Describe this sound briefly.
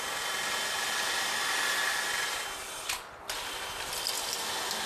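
Cordless drill with a pocket-hole bit boring into a board through a pocket-hole jig.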